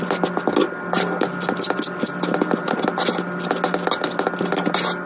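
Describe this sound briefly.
A metal fork mashing boiled eggs against a ceramic bowl.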